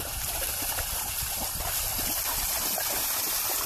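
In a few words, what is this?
water splashing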